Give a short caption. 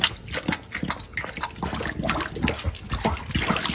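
Irregular rustling and scuffling noises.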